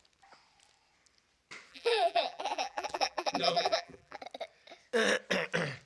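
A baby laughing in rapid, high-pitched bursts, starting about one and a half seconds in, with two shorter bursts of laughter near the end.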